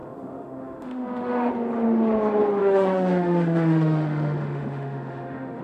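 Embraer A-29 Super Tucano's PT6A turboprop engine and propeller passing by on a low pass. The sound swells to a peak about one and a half to two and a half seconds in, then fades, while its drone and a thin turbine whine fall steadily in pitch as the aircraft goes past.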